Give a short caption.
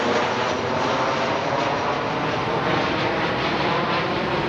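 Steady engine noise: a continuous broad rush with a faint hum in it, holding an even level throughout.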